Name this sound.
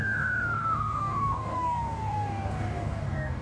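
siren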